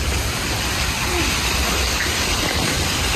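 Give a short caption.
Steady rushing of falling water, an even hiss with no rhythm.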